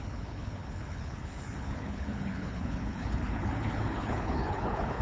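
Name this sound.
creek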